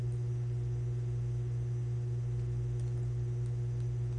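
A steady low hum, one unchanging tone with a few fainter higher tones over it.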